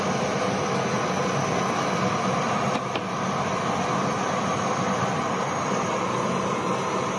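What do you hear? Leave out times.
Steady rushing noise at a gas stovetop, with a few light knocks.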